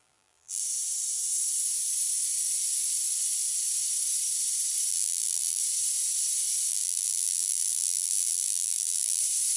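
Compressed air hissing steadily out of the tank's outlet valve for about ten seconds, bleeding down the tank pressure, then cutting off suddenly. Near the end, a low hum starts as the refrigerator compressor and its cooling fan switch on.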